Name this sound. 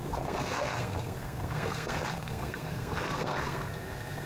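water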